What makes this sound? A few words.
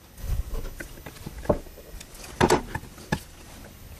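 miter saw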